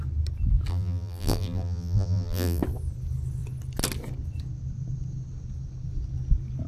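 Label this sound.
handling noise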